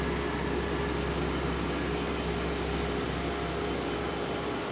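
Steady drone of a Carver motor yacht under way: the engines' constant low hum with water and wind rush, heard from inside the boat's enclosed bridge.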